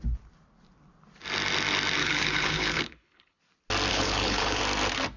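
Handheld cordless drill running in two even bursts of about a second and a half each, driving into a log brace pole.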